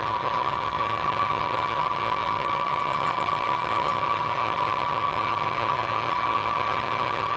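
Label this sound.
lathe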